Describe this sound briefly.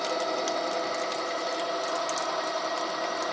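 REX 6590 gear-driven pipe threading machine running steadily while its die head cuts a thread on the pipe: an even gear whine of several steady tones, with faint scattered clicks.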